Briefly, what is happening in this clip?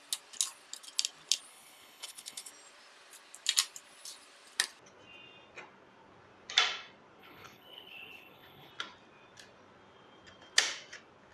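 Irregular sharp plastic clicks and taps from a Dell Latitude E6410 laptop's casing and parts as they are pried with a plastic pry tool and handled during disassembly.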